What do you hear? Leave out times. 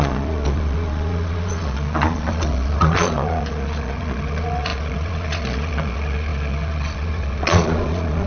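Tracked hydraulic excavator's diesel engine running steadily under load as its bucket digs into dry soil.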